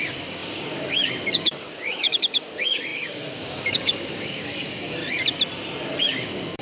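Many caged show birds chirping and calling: short rising chirps and quick runs of three or four high notes, one or two groups a second, over a steady murmur of hall noise.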